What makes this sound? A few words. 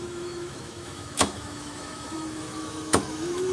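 cleaver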